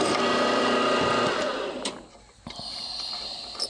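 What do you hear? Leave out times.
Milling machine spindle running a drill bit in a chuck, drilling bolt holes in an aluminium gearbox casting.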